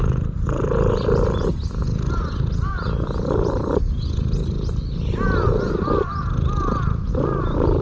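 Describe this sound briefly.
Stray cat purring loudly at close range while its head is stroked: a steady low rumble that swells and eases with each breath.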